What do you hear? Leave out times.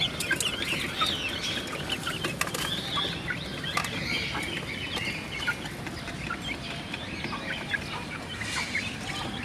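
A small flock of hens clucking and chirping continuously while pecking at grain.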